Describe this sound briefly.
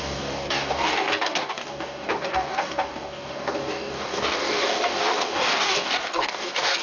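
Bobcat 430 compact excavator at work: its diesel engine runs steadily under the clatter and scrape of the steel bucket digging into broken asphalt and dirt, with sharp knocks.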